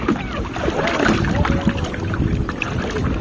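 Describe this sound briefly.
Wind rumbling on the microphone over water around a small boat, with a few light clicks and knocks scattered through.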